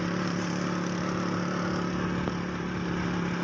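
Motorcycle engine running at a steady cruising speed, with wind and road noise. The sound cuts off abruptly near the end.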